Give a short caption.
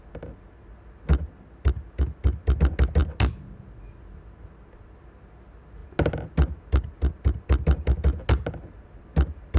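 Computer keyboard typing: quick runs of key clicks in four bursts with short pauses between them, as a username and password are typed at a login prompt.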